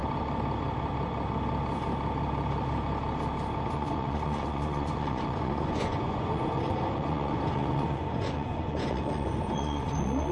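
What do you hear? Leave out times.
Cabin of a 2004 Neoplan AN459 articulated transit bus heard from the rear seats, its Caterpillar C9 ACERT diesel engine running under way with a steady high whine over the engine hum and scattered rattles.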